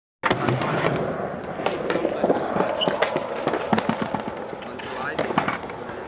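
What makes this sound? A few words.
skateboard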